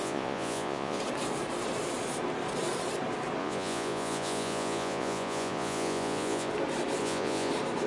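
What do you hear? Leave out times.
Steady rubbing and wiping on the wooden body of a guitar while an amber finish is worked into the wood.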